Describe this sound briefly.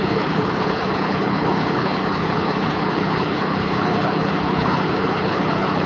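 A small engine running steadily at a constant speed.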